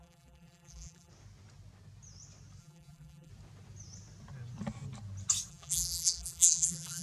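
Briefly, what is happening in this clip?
Baby long-tailed macaque screaming in distress.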